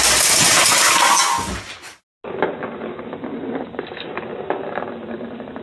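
A metal fireplace screen crashes down and clatters as a cat pulls at the stockings hung on it, the clatter fading over about two seconds. After a short gap, faint clicks and patter as a cat paws at a plastic circular ball-track toy.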